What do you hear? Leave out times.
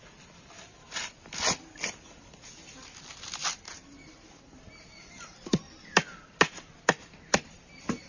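A machete blade striking and prying into a coconut's husk, and the coarse fibrous husk being ripped and torn away by hand: irregular sharp knocks mixed with short rasping, tearing sounds.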